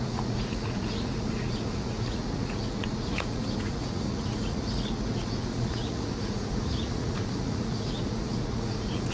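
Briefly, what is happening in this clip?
A few faint clicks from handling a lipstick-case knife and its small cardboard box, over a steady low hum and faint, repeated high chirping in the background.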